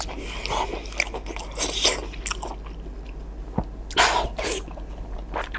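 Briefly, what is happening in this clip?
Close-miked biting and chewing of Chinese pork blood sausage, with irregular short clicks and smacks from the mouth.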